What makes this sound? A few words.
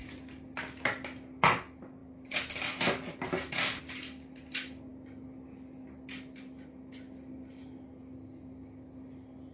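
fishing rod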